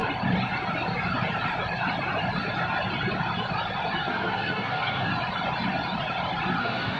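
Steady rain falling over a city, a constant hiss with a low rumble of traffic beneath it.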